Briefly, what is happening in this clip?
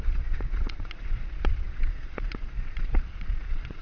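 Mountain bike ridden fast over a packed-dirt forest trail: a steady rumble of tyres and wind buffeting the microphone, with frequent short rattling clicks from the bike jolting over bumps.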